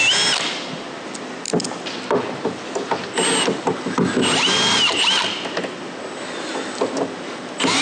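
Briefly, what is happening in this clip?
Cordless drill backing screws out of a plywood crate lid.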